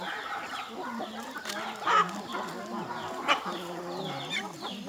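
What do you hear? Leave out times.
A flock of free-range chickens clucking and calling over one another, with a few louder single calls standing out.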